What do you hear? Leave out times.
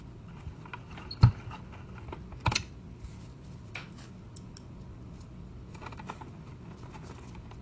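Light scattered clicks and taps of a hand screwdriver and screws on the metal chassis of a Kia Stinger UVO head unit as it is screwed back together.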